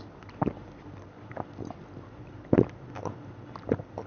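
A person drinking water from a glass in gulps, heard close up: a series of short, separate swallowing sounds, the loudest a little under three seconds in.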